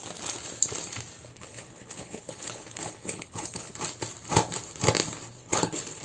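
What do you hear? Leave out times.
A shipping parcel and its protective packing being opened and handled by hand: irregular crinkling and rustling with sharp crackles.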